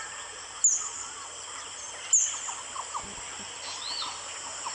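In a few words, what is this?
bird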